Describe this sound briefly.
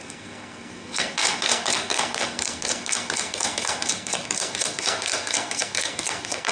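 A deck of tarot cards shuffled by hand.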